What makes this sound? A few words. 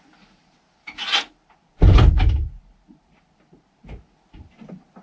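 door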